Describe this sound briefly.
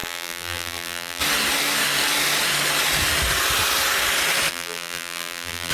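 A few faint knocks of wooden strips being handled on a workbench.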